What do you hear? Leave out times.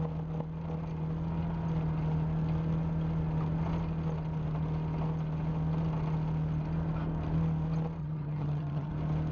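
Side-by-side off-road vehicle's engine running steadily under way.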